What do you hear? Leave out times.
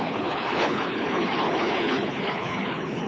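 Jet engine noise from a Boeing F/A-18 Hornet's twin General Electric F404 turbofans as the jet passes and climbs: a loud, steady rush of noise.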